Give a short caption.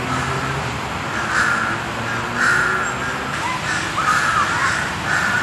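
Many birds calling repeatedly from the trees, short arched calls following and overlapping one another, over a low steady hum.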